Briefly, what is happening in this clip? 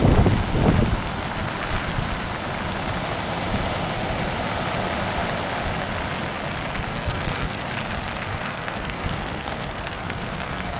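Steady hiss of ocean surf breaking on a sandy beach in a typhoon swell, with gusts of wind buffeting the microphone.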